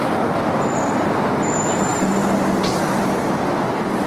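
Steady road traffic noise, with a van's engine and tyres running close by as it pulls away along the street. A brief thin high whine sounds about two seconds in.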